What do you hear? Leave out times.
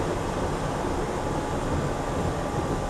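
Silverliner V electric train's horn sounding long, long, short, long.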